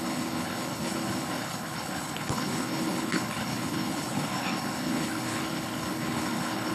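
A soccer ball kicked hard at goal with one sharp thump, followed just under a second later by a fainter thud as the ball reaches the diving goalkeeper.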